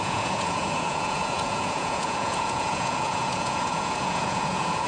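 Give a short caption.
Steady, even background noise with a constant hum, and a few faint clicks.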